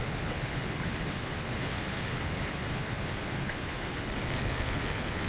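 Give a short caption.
A Wade & Butcher straight razor with a heavy hollow grind scraping through lathered stubble.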